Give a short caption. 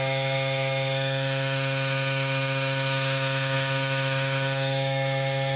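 Small airbrush compressor running with a steady electric hum, with a faint hiss of air as the airbrush sprays paint.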